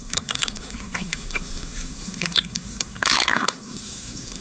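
Hands groping through shallow, muddy rice-paddy water for snails: scattered small clicks and crackles, with a louder noisy rustle of about half a second a little past three seconds in.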